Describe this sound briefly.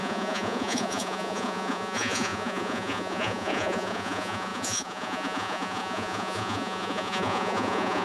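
Metal lathe workshop: a steady machine hum.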